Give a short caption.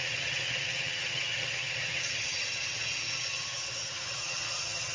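Table saw starting up and cutting a walnut leg in a taper jig, with steady sawing noise.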